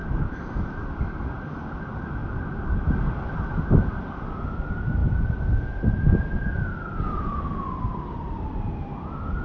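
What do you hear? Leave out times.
Emergency vehicle siren.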